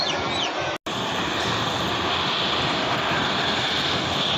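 Landing jet airliners' engine noise, a steady rush: first an Airbus A320 rolling out on the runway, then a Boeing 737 touching down, joined by a momentary dropout about a second in where the recording is cut.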